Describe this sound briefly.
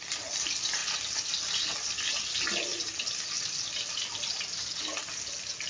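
Sliced garlic, shallots and ginger sizzling steadily in hot oil in a wok, with a crackle of small pops and the spatula stirring them now and then.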